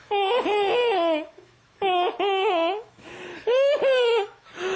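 Adult man wailing and sobbing in a high, baby-like voice: three drawn-out wavering cries about a second each, with a gasping breath before the third.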